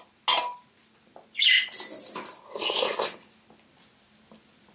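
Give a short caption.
A metal spoon clinking and scraping against a metal bowl of hot soup.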